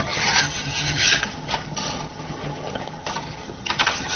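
Paper pages of a printed data manual being flipped by hand: a run of faint, short rustles and flicks, with a quick cluster about four seconds in.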